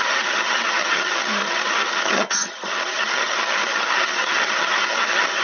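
Radio static from a PSP-7 ghost box, a radio sweeping stations in reverse, played through stereo speakers: a steady hiss broken by a sudden short dropout about two and a half seconds in. Within it is a muffled fragment that the operator captions as a spirit answering "yes".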